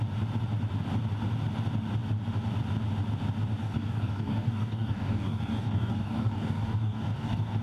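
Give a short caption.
Garrett TPE331-6 turboprop of a Grumman Ag Cat crop duster running at steady power in flight, heard from inside the cockpit. It is a loud, unchanging drone dominated by a deep hum, the uncomfortable resonance this airplane produces.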